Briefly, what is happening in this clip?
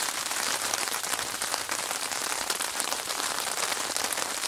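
Steady rain falling on open water, a dense, even patter of drops splashing on the surface.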